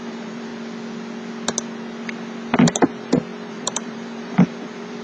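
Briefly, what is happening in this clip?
Computer mouse clicks, several in quick double-click pairs, with a few firmer knocks, over a steady low electrical hum.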